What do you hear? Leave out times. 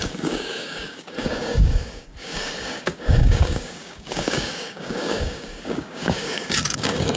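Footsteps crunching and rustling through dry leaf litter and pine needles while climbing a steep wooded slope.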